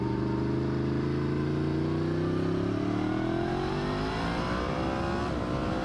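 Yamaha FZ-10 motorcycle engine accelerating hard, its note climbing steadily through the revs in one long pull, with wind rushing past.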